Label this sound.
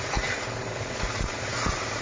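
stir-fry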